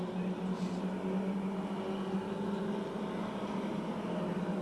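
Saloon stock car engines running together at racing speed, a loud, steady drone.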